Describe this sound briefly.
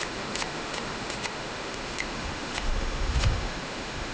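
Large knife slicing an onion on a birch log chopping block: about a dozen crisp, irregular clicks as the blade cuts through the onion and meets the wood.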